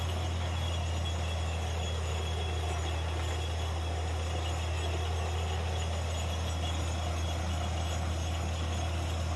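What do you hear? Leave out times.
Truck-mounted borewell drilling rig running while it drills: a loud, steady machine drone with a strong low hum that holds even throughout, as muddy water flushes up out of the bore.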